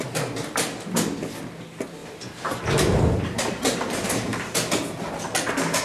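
Wooden chess pieces set down hard on a wooden board and chess clock buttons pressed in rapid turns: many sharp clicks and taps in a blitz time scramble, with one heavier thud about three seconds in.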